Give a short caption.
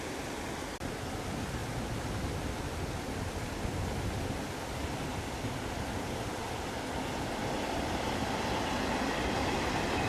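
Steady splashing and churning of paddlewheel aerators in a fish pond, with a locomotive-hauled passenger train rumbling past on the line behind.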